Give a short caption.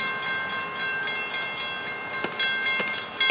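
Railroad grade-crossing warning bell ringing on and on in quick, evenly spaced strikes.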